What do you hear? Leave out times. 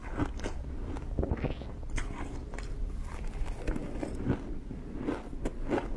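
Person biting and chewing shaved ice.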